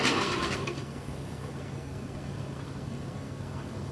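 A low-wheeled dynamics cart rolling along its aluminium track as it is pushed back to the start: a brief rolling noise in the first second, then only a faint steady low hum.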